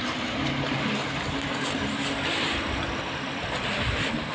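An engine running steadily at a distance, a low even hum, with faint rustles and clinks as a cast net and its chain are handled.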